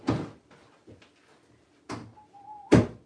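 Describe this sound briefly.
A series of sharp knocks and thuds of objects being handled and set down.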